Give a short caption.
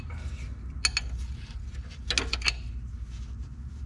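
Wrench and hand working a rusted steel linkage on an old Hyster forklift that has just begun to turn: irregular metal clinks, taps and scrapes, over a low steady hum.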